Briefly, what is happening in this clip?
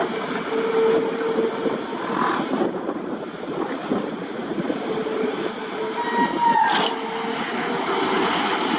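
Sumitomo long-boom excavator running, its hydraulics working a vibratory pile hammer's clamp, with steel sheet piles clanking now and then.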